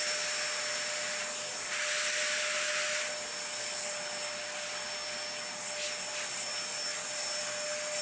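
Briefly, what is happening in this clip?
Vacuum cleaner running steadily through a hose with a nozzle attachment drawn over a cat's fur: a continuous rush of air with a steady whine.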